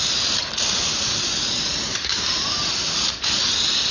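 Aerosol can spraying lacquer: a faint, steady hiss, broken by a few very brief breaks as the nozzle is let off between passes.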